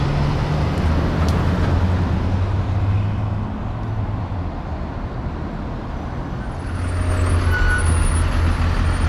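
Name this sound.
truck engine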